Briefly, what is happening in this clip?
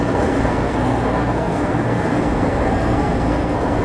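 Tatra T6A5 tram heard from inside the passenger car while under way: a steady running rumble of wheels and running gear.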